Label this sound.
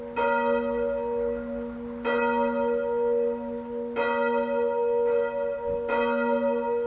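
church bell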